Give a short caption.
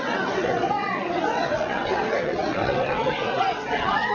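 Several voices talking at once, overlapping into a jumble of chatter with no clear single speaker.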